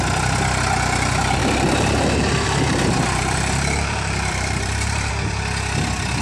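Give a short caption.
Eicher 380 tractor's diesel engine running steadily as it pulls a rear-mounted implement through the soil.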